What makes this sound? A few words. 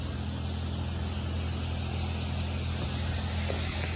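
pressure washer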